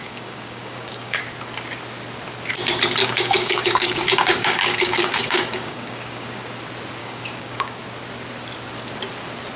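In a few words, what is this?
egg beating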